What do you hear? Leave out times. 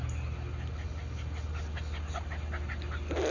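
A baby fussing.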